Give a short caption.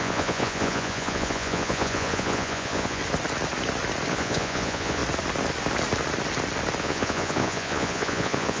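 Heavy rain falling steadily, an even hiss of countless drops at a constant level with no letup.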